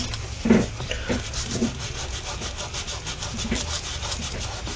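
Paper towel soaked in rubbing alcohol being rubbed over adhesive residue inside a MacBook Pro's aluminium case, in a few short, faint scrubbing strokes.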